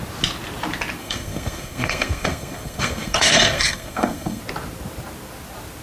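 One-handed bar clamps being picked up, adjusted and set in place: a string of light clicks and clatters, with one louder rattle about three seconds in.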